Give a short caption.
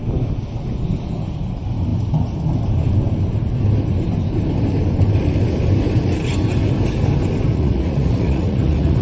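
Southern Class 455 electric multiple unit running along the station tracks.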